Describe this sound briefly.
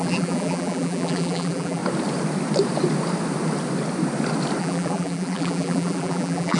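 Steady rush of a flowing river.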